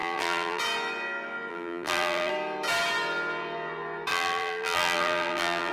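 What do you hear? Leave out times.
A peal of five church bells in E-flat, cast by Achille Mazzola of Valduggia in 1951, heard from inside the bell chamber.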